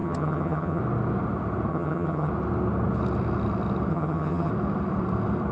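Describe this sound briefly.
A motor vehicle's engine running steadily, a low even sound with a faint hum.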